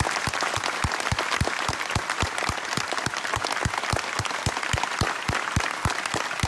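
Concert audience applauding after a spoken tribute, with one pair of hands clapping close by, steadily about four times a second, over the dense clapping of the crowd.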